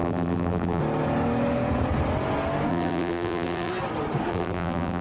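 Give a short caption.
A thin, steady high beep.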